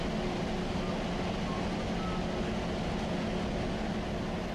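Bus engine and road noise heard from inside the cabin, a steady loud hum.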